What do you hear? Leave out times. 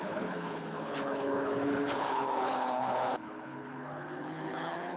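Naturally aspirated Porsche 987 Cayman race car's flat-six running hard on a flying lap, its pitch climbing through the gears and dropping again on each downshift, several times over.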